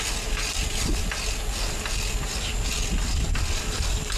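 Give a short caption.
Shared bicycle riding along a paved path: wind rumbling on the microphone, with the bike's scattered rattles and clicks.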